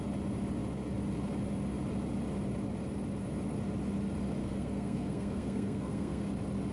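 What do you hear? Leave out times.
A single-engine floatplane's engine and propeller at climb power, heard from inside the cabin as a steady, loud drone with a strong low hum.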